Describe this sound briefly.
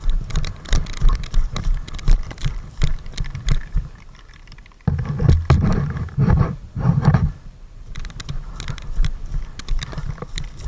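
Handling and movement noise on a body-worn action camera.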